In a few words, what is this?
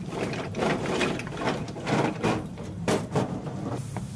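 firewood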